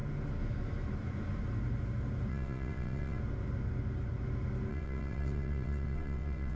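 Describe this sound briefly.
Regional train running along the track with a steady low rumble while it slows from about 100 to 40 km/h on its approach to the station.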